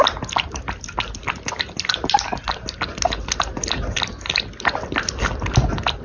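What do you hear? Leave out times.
A puppy lapping milk from a steel bowl: a rapid, continuous run of wet clicking laps.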